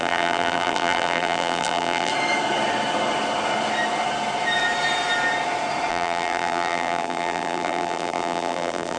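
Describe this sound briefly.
An electric commuter train standing at a station platform.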